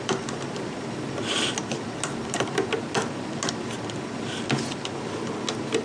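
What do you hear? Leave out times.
Irregular light clicks and taps of a metal loom hook and fingers on the pegs of a plastic loom board as rubber loom bands are pulled over, with a few brief scrapes.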